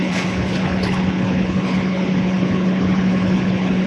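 Creatomac 3-ton electric hoist's travel motor running in reverse, a steady electric hum over even mechanical running noise.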